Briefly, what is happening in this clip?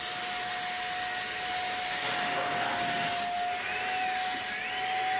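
Household vacuum cleaner running steadily with a high motor whine, its hose drawing the air out through the valve of a jumbo plastic vacuum storage bag packed with clothes.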